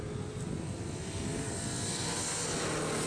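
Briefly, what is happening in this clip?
Car engines revving hard as cars race past on a track straight, one after another. The engine pitch climbs through the gears and drops as each car goes by.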